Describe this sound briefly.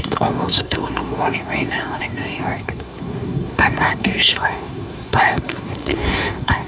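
A person whispering close to the microphone, with small sharp clicks between the words.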